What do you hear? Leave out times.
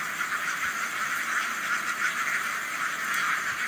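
A large flock of domestic ducks quacking all together, hundreds of overlapping calls merging into one continuous chatter that holds steady throughout.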